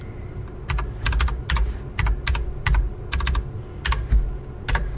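Typing on a computer keyboard: about fifteen key clicks in uneven bursts, stopping shortly before the end.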